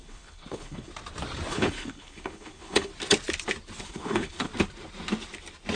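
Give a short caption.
Volvo 850 moulded floor carpet being handled and pressed into the footwell: rustling and scuffing of the felt-backed carpet, with scattered light knocks and clicks.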